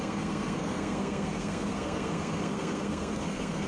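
Steady background hum with an even hiss and no distinct events: the constant drone of a room, like a fan or air conditioner running.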